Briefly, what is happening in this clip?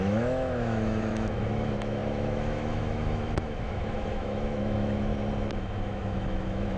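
Benelli Cafe Racer 1130's inline three-cylinder engine heard from the rider's seat on the move.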